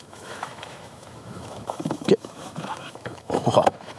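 Handling noise: paper crinkling and a few small knocks and clicks as a hard plastic storage case on a three-wheeled motorcycle is handled.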